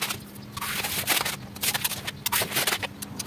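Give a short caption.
Masking tape being peeled and pulled off a freshly painted motorcycle fuel tank: faint, irregular crackling and ripping, with a low steady hum underneath.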